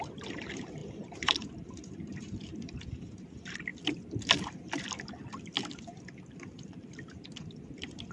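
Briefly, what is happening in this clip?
Sea water lapping against the hull of a small outrigger boat, with a few short, sharp slaps scattered through.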